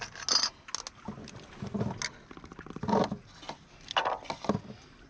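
Sea water sloshing and slapping against the breakwater rocks, in several loud surges over a steady wash.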